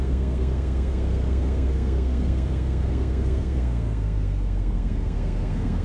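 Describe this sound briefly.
Single-engine propeller airplane's piston engine and propeller heard from inside the cockpit, running steadily while power is adjusted on the approach to landing.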